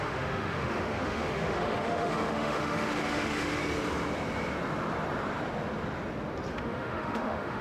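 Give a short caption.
Four turbofan engines of a Boeing 747-400 freighter on landing approach, a steady jet-engine noise with a faint high tone.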